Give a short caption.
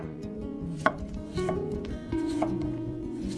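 Kitchen knife cutting peeled potatoes into cubes on an end-grain wooden cutting board.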